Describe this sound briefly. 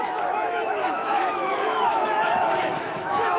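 A large crowd shouting and yelling, many voices overlapping at once, at the front of a crush against police barricades.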